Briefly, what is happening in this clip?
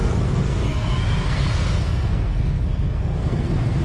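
Several motorcycles pulling out and riding off. Their engines rumble steadily and rev, the pitch rising and falling several times.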